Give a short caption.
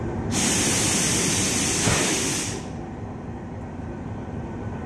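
GE U20 diesel-electric locomotive drawing a passenger train slowly in alongside the platform, its diesel engine running with a steady low drone that grows a little louder as it nears.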